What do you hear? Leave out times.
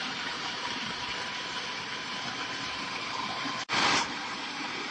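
Electric food processor chopping pieces of white bread into crumbs.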